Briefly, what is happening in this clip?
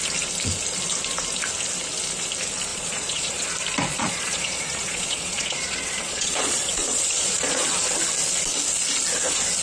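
Chopped onions sizzling in hot oil in an aluminium pressure cooker, a steady hiss. A few sharp knocks and scrapes of a metal ladle against the pot come through as the onions are stirred.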